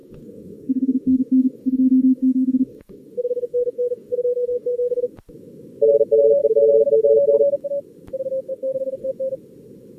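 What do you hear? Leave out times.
Computer-simulated Morse code (CW) contest exchanges from a logging program's practice mode: fast keyed tones at several different pitches taking turns, the operator's own sent signals and the simulated callers on two radios, at about 38 words per minute. Underneath runs a steady hiss of simulated band noise, filtered narrow so it sounds low and dull.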